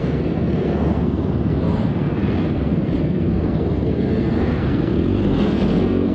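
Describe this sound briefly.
Motocross dirt bike engine running hard as it is ridden, its pitch repeatedly rising and falling as the throttle is opened and closed.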